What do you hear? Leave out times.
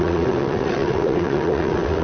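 Cabin sound of a New Flyer C40LF natural-gas transit bus.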